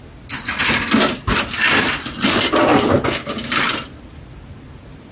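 Plastic model-kit sprues rattling and scraping against one another as they are handled: a burst of irregular clattering and rustling that starts just under half a second in and lasts about three and a half seconds.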